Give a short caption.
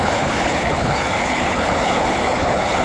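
Electric-hauled container freight train passing through a station at speed.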